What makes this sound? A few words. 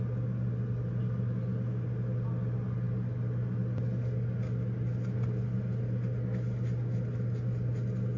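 appliance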